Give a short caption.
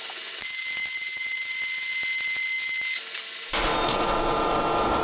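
Pulsed MIG welder arc on thick steel: a steady buzzing hum over a hiss.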